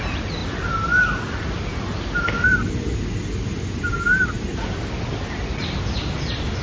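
An Indian peacock's loud repeated call, its last note ending a moment in. After it come three faint short rising-and-falling notes about a second and a half apart, then faint chirps near the end.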